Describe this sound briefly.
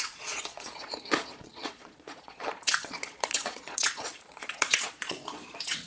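Biting and chewing crispy deep-fried chicken.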